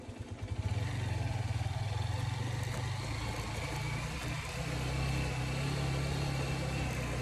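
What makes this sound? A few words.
motorcycle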